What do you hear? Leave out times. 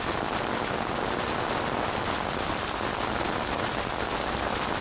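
Steady rain, an even hiss without pauses.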